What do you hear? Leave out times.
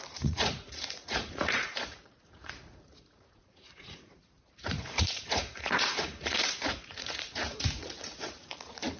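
Slime being stretched and squeezed by hand, giving dense crackling and sticky popping, in four bouts with short quiet pauses between them.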